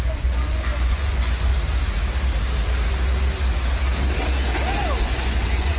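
Staged flash flood: a torrent of water released down a set street, rushing with a loud, steady deep rumble and a hiss.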